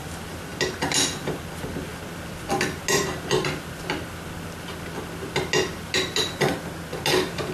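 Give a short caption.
Irregular light metallic clicks and taps, in small clusters, as a linear rail is pushed and worked into the slot of a thin metal plate to test its fit.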